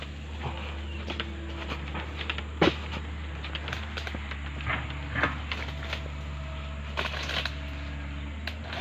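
Sharp knocks of an oil palm harvesting chisel on a pole striking the palm's frond bases and fruit-bunch stalks, a few separate blows with the strongest about two and a half seconds in, over a steady low hum.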